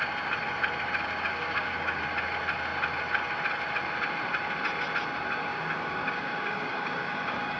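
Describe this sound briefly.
HO scale model diesel locomotives (an SD50 and a Dash 9) running past with their onboard diesel engine sound: a steady engine drone with a regular light clicking.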